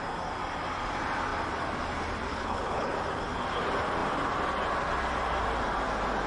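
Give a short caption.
Road traffic noise: a steady wash of cars and other vehicles on a road.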